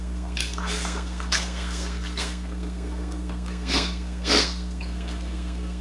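Close mouth sounds of eating boiled corn on the cob: biting and chewing, with a few short sniffs, the loudest two about four seconds in. A steady low hum runs underneath.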